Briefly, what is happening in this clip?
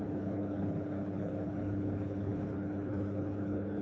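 A light aircraft's propeller engine droning steadily, heard inside the cabin of the jump plane during the climb.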